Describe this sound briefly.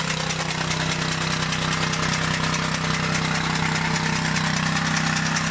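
Small single-cylinder Honda GX petrol engine running steadily, belt-driving a chaff cutter that chops green fodder stalks.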